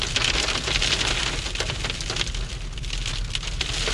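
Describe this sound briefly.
Small, dry hailstones hitting a car's windshield and roof, heard from inside the moving car as a dense, steady patter of tiny clicks over the low drone of the engine and road.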